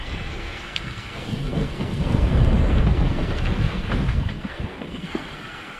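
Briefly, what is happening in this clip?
Mountain bike riding over a dry dirt trail: tyre noise and knocks and rattles over the bumps, with wind rushing on the microphone.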